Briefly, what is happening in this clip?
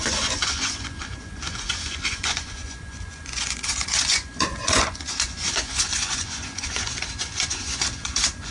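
Scissors snipping through folded paper, with paper rustling and being creased by hand in between. A few sharp clicks stand out.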